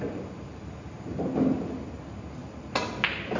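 A pool cue strikes the cue ball with a sharp click a little over two and a half seconds in, followed about a quarter second later by a second, ringing click of the ball hitting another ball or the rail. Faint murmur of voices in the hall before the shot.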